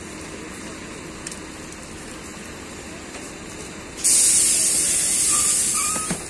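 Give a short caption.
Inside a LiAZ 6213.22 articulated city bus: a steady low rumble.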